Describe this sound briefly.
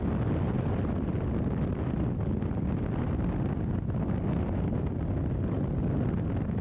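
Freefall wind rushing over a skydiver's helmet-mounted camera microphone: a loud, steady buffeting wind noise, heaviest in the low rumble, that never lets up.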